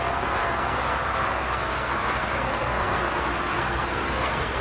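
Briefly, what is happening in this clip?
Boeing 747's four jet engines at take-off thrust, a steady heavy roar through the take-off roll, lift-off and climb-out.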